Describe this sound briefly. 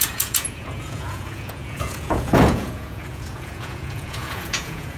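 Steel rebar and tie wire clicking and clinking as a rebar cage is tied by hand.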